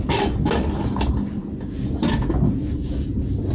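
Store background: a few light clinks and knocks, the first two about a second apart and the loudest near the start, over a steady low hum.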